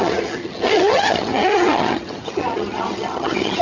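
An indistinct speaking voice, with no clear words, for a couple of seconds, mixed with some rustling noise.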